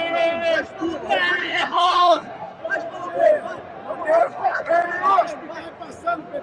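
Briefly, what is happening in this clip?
Men's voices shouting and calling out over crowd chatter, with a steady hum underneath.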